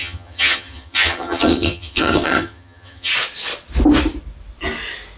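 A person moving about close by: a run of short, irregular rustles and knocks, the heaviest a low thump about three and a half seconds in.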